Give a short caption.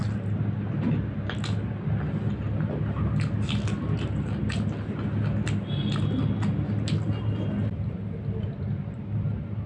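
Close-up eating sounds: chewing and frequent small mouth clicks as rice, egg and greens are eaten by hand, with fingers working food against a ceramic plate, over a steady low hum.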